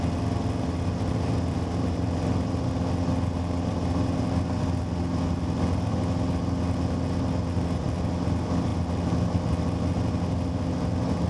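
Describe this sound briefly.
Cessna 150's four-cylinder Continental O-200 engine and propeller running at a steady speed, an even drone with no change in pitch.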